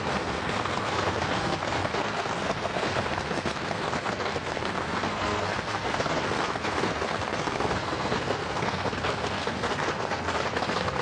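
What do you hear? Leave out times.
Heavy rain falling steadily on a tent's fabric, a dense, even patter with no let-up.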